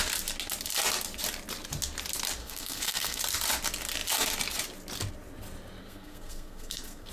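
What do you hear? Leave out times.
Foil trading-card pack wrappers being torn open and crinkled by hand, an irregular run of crackling rips.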